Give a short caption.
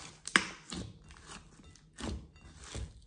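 Hands kneading and pressing a thick mass of slime in a glass bowl.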